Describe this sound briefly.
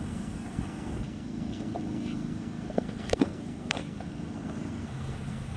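Softball pitching.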